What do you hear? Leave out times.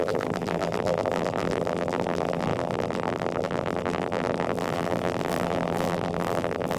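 Miniature steam locomotive approaching and passing at the head of a passenger train.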